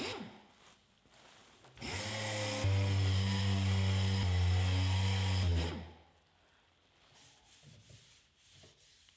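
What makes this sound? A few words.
orbital sander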